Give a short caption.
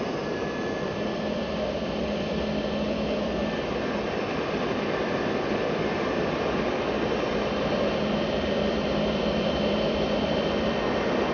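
Jet airliner engines running steadily with a low hum, the sound slowly growing louder.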